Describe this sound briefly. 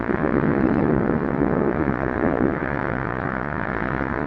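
Wind buffeting the microphone in a steady, fluctuating rumble, with the faint whine of a small electric RC plane motor coming through at times.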